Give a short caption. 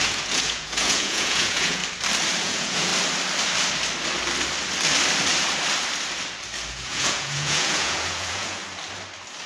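Masking paper and tape being peeled off a freshly painted car bumper and crumpled.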